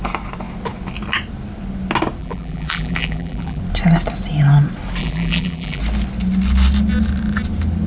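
Handling sounds of a small plastic jar of embossing powder being opened: a few sharp clicks and taps as the lid comes off and is set down, then quieter handling as the powder is poured out onto card.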